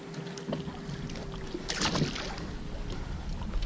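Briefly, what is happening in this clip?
Small fishing boat on the water: water lapping at the hull.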